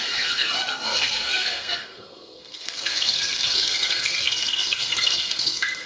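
Hissing sizzle from a hot aluminium wok on a gas burner, with a metal ladle scraping the pan at first; the sizzle drops away briefly about two seconds in, then comes back steadily.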